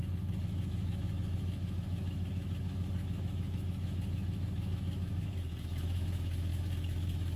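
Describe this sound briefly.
1969 Dodge Charger R/T's V8 engine idling steadily, with a strong low drone.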